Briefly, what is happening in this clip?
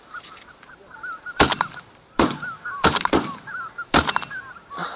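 Geese honking in quick, even runs of calls.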